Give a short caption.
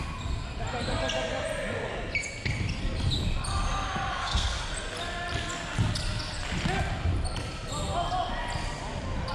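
Indoor volleyball play in a large sports hall: the ball is struck with sharp smacks, there are short high squeaks of sneakers on the hardwood court, and players call out to each other without clear words.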